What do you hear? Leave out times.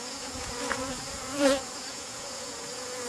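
Honey bees buzzing around an open top-bar hive: a steady hum of many bees.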